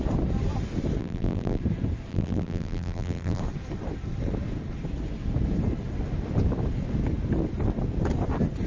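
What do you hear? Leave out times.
Strong wind buffeting the microphone: a loud, steady rumbling rush with irregular knocks through it.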